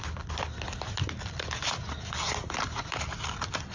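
Paper envelope being handled and opened by hand, its paper crinkling and rustling in many quick, irregular crackles.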